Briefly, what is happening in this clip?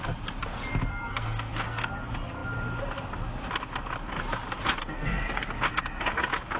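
Clicks, knocks and rustling as a seatbelt is unbuckled and papers are fetched from the car's dashboard, over steady city traffic noise.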